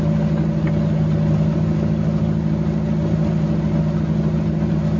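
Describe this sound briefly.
Boat engines running steadily at cruising speed, a constant low drone with no change in pitch, over the rush of churned river water.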